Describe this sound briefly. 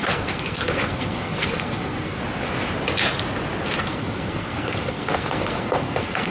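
A sheet of printer paper being folded and creased by hand: irregular rustles and short crisp crackles as fingers press and run along the folds.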